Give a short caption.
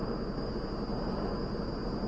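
Car engine and road noise heard inside the cabin.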